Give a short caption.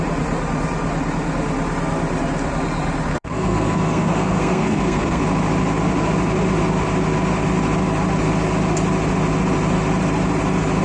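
Steady engine hum of machinery running.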